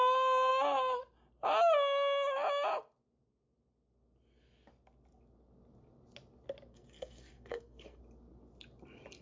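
A man hums two held, wavering notes of a tune, then sips from a bottle through a metal straw, with faint slurping and small clicks.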